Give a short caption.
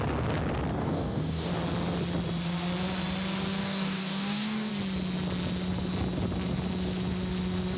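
Hexcopter's six electric motors and propellers droning close to the microphone: a steady hum mixed with wind rushing over the mic.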